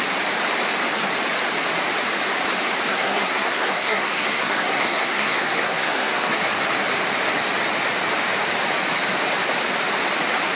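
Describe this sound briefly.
Small rocky creek tumbling over low cascades: a steady sound of running water.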